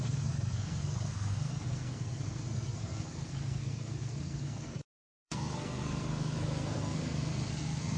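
Steady low motor drone that holds an even pitch, cut off by a brief silent break about five seconds in.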